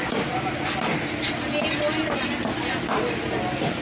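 A large knife chopping through fish onto a wooden chopping block: a series of sharp knocks, roughly two a second, the first the loudest.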